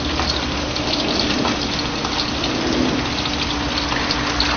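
Chicken wings deep-frying in hot oil over medium heat: a steady bubbling sizzle with small crackles throughout. It cuts out for an instant near the end.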